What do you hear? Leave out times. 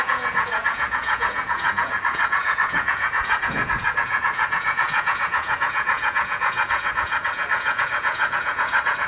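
O gauge model steam locomotive running with a DCC sound decoder, its speaker playing a steady chuffing exhaust beat at a fast, even rate, thin and high-pitched as from a small speaker.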